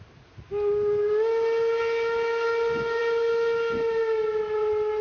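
Steam whistle of the BR 52 steam locomotive blown in one long, steady blast of about five seconds, rising slightly in pitch just after it starts. It is the warning for the unguarded level crossing.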